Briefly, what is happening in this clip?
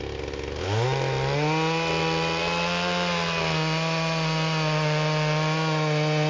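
Stihl MS661 91 cc two-stroke chainsaw bucking Douglas fir logs, its engine climbing and falling in short cuts.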